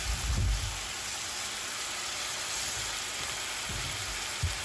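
Mixed vegetables sizzling steadily in a hot steel wok, with a few low thumps in the first second and another near the end.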